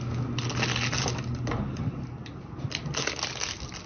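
Crinkling of a plastic trading-card pack wrapper and cards being handled, in short irregular rustles over a low steady hum.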